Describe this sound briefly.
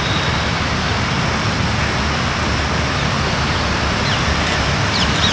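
Outdoor ambience: steady noise with a low wind rumble on the microphone.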